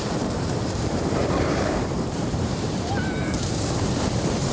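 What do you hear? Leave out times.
Steady rushing of wind buffeting the microphone, mixed with the hiss of snowboards sliding over snow, while riding downhill.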